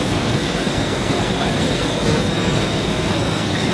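Ding Shung FoliuMaster FM-1050 film laminating machine running: a loud, steady mechanical din of rollers and drives, with a thin steady high whine over it.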